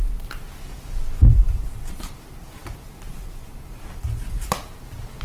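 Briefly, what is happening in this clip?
Tarot cards being drawn from the deck and laid down on a cloth-covered table.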